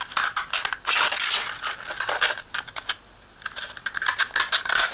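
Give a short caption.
Paper being handled.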